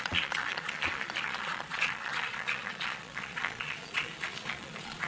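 Audience applauding: many scattered hand claps running together.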